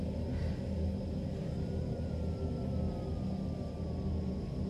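Dark, ominous sound-design drone: a steady low rumble, with a faint thin tone sliding slowly down in pitch from about one and a half seconds in.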